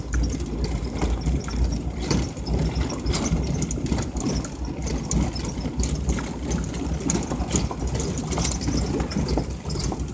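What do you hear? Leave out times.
Vehicle engine running at low speed in the cabin while the vehicle rolls over a rough dirt track, with scattered knocks and rattles from the bumps.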